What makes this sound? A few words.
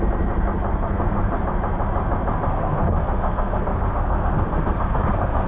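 washing machine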